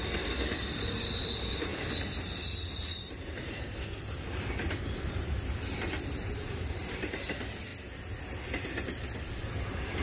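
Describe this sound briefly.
Double-stack intermodal freight cars rolling past at close range: a steady, loud rumble of steel wheels on rail. Brief high-pitched wheel squeals come and go over it.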